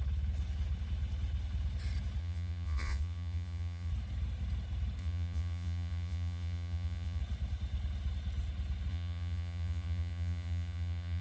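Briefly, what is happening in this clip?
Tractor engine running steadily as it pulls a plastic mulch layer across the field, a low drone that slowly fades as the tractor draws away.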